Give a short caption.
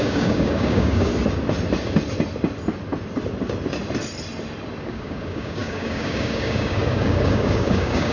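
Double-stack container cars of a freight train rolling past close by, with a steady wheel-on-rail rumble and clatter. Brief high-pitched wheel squeals come and go several times.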